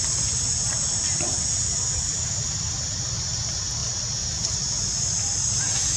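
A steady, high-pitched insect chorus, with a low rumble underneath.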